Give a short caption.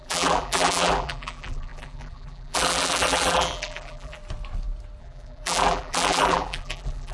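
Glock pistol shots in an indoor range with concrete walls.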